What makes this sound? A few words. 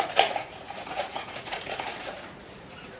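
paper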